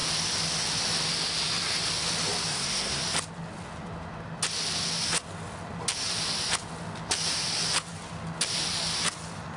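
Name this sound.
water jet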